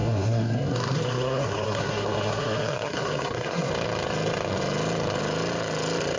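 GAZ 66 trial truck's engine revving hard under load as the truck climbs a steep dirt slope. Its pitch shifts about half a second in, then rises and wavers with the throttle.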